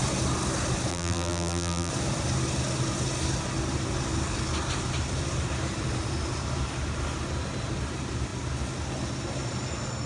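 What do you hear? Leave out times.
Norfolk Southern diesel-electric freight locomotives pulling a long autorack train slowly past, their engines giving a loud, steady drone. As the autorack cars roll by on the rails.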